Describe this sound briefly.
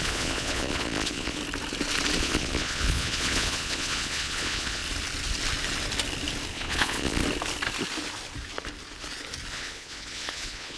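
YT Jeffsy 29 AL mountain bike riding downhill over a trail of dry leaf litter.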